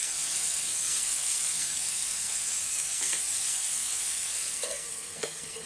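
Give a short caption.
Cauliflower and onions sizzling steadily in oil in a steel kadhai. Now and then the spatula stirring them gives a faint scrape or tap.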